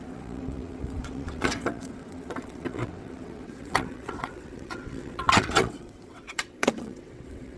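Scattered metal clanks and knocks as the rear drum-brake shoes of a semi truck are worked loose by hand, lifted at the top and pulled down at the bottom off the axle's brake spider. The loudest pair of clanks comes about five seconds in, over a low steady hum.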